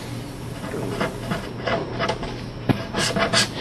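Pen writing on paper, faint scratching strokes, with one sharper tick about three seconds in.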